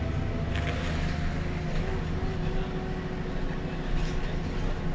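Heuliez GX 127 city bus running at a steady pace: a low engine rumble with a steady hum and a faint whine that rises slightly in pitch, and a light click about a second in.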